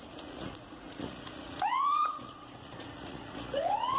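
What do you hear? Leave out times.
Fire truck siren.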